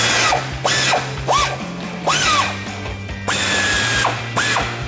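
Cordless power tool spinning a 14 mm socket to take a crash beam nut off a Toyota Tacoma. It runs in several short trigger bursts, each whirring up and back down, with two longer runs, one at the start and one past the middle.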